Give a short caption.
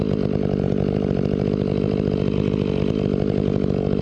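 A chainsaw, the Stihl 500i, cutting through a thick cedar trunk at full throttle, its pitch sagging and recovering a few times as the bar loads in the cut.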